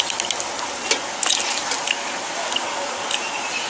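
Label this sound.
spoon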